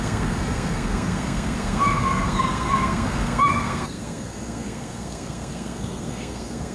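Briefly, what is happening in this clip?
Outdoor field ambience: a steady noisy background with a faint low hum, which shifts abruptly between clips.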